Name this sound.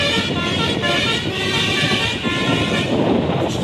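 bus horn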